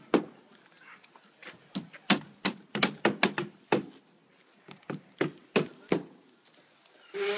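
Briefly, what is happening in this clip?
Hammer driving roofing nails through asphalt shingles into a plywood deck.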